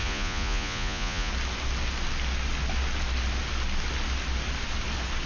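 Soft, steady rain falling, an even hiss with a low rumble underneath.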